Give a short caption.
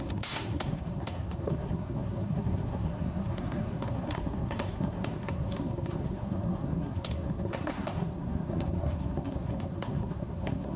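Wood fire burning on a fireplace grate: a steady low rush of flame with scattered crackles and a handful of sharper pops from the burning logs.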